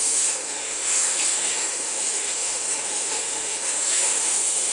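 Running water spraying steadily onto hair and scalp, rinsing out shampoo lather.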